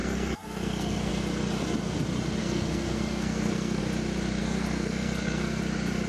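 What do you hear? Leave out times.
Small motorcycle engine running steadily while riding, with a steady hum of engine tones.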